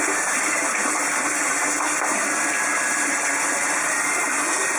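Water running steadily from a tap, with a few light knocks about one and two seconds in.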